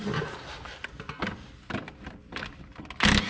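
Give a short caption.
Clicks and scraping of tools being handled.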